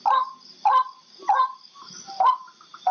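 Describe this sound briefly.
Barred rail (tikling) calling.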